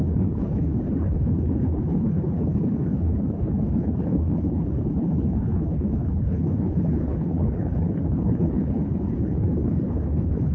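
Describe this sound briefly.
Boeing 737-400's CFM56 turbofan engines heard from inside the cabin over the wing.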